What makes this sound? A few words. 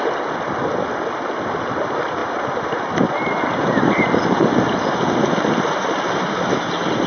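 ambient noise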